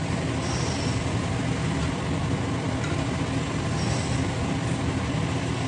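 A steady low rumble from the running kitchen stove area, with a few faint light scrapes of a metal ladle skimming oil from a pan.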